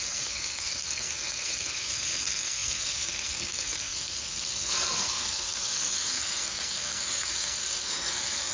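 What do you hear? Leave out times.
A5 Wagyu steak sizzling steadily on a charcoal grill grate, its fat rendering and dripping onto the hot lump charcoal.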